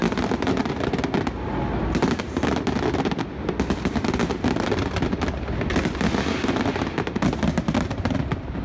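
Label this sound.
fireworks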